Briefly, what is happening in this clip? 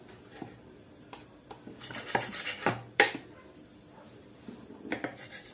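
Scattered clicks, knocks and clinks of kitchen handling as whiting is cut up on a wooden board and the pieces are put into a glass mini-chopper bowl.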